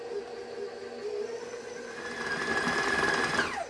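Electric stand mixer running, its beater working stiff cookie dough as the last of the flour is combined; it grows louder and higher-pitched about halfway through. Near the end the motor is switched off and winds down with a falling whine.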